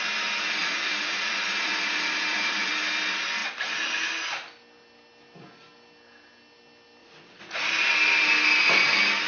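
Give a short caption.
Cordless drill with a 3/16-inch bit boring pilot holes up into a ceiling stud, in two steady runs.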